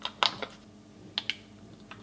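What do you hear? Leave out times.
Table knife cutting a block of butter on a plastic chopping board: scattered light clicks and taps.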